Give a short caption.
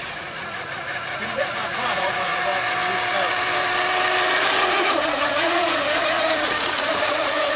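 Electric 1/10-scale RC racing boats running at full speed, their motors giving a high whine whose pitch wavers.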